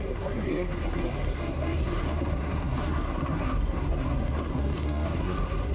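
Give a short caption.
GAZ-69 engine running steadily, having just caught after being very hard to start.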